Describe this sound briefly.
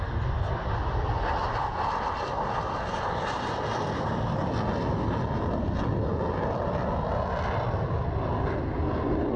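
Engine noise of a display aircraft flying over the airfield: a continuous loud engine sound whose pitch shifts as it passes.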